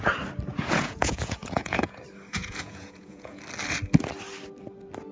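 Rustling and crinkling noises in irregular bursts, with a sharp click about four seconds in.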